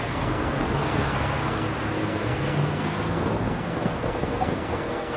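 Street traffic with a Hong Kong double-decker tram rolling past close by, over a steady rush of road noise and a low engine hum that rises and falls.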